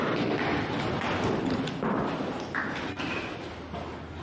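Children scuffling and falling on a hard floor: a string of sharp knocks and thumps with rustling in between.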